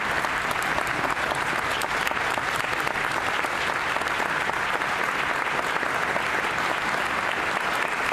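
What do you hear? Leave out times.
A large audience giving a standing ovation.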